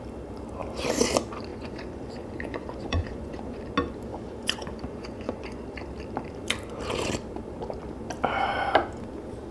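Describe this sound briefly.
Close-miked eating: chewing and crunching mouthfuls, with scattered sharp clicks of utensils against the dishes.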